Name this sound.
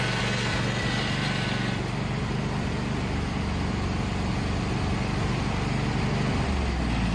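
mower engine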